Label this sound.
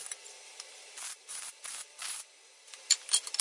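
angle grinder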